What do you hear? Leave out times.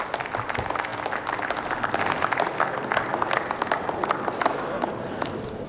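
Scattered applause from parliament members.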